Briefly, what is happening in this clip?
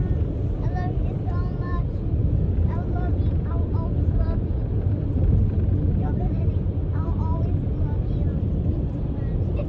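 Steady low rumble of a car's engine and tyres on the road, heard inside the moving cabin.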